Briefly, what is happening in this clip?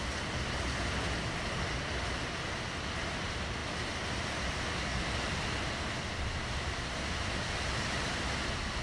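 Heavy rain pouring steadily, a dense, even hiss.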